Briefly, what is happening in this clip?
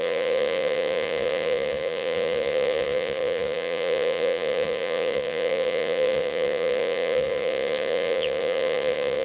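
Incubator fan motor humming steadily with an even drone.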